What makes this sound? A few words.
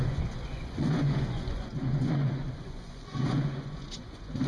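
drum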